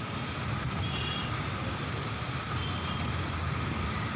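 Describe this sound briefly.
Steady road traffic noise with vehicles passing, and a few brief high beeps now and then, typical of horns.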